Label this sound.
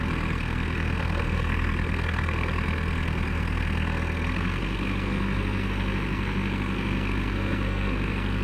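backhoe loader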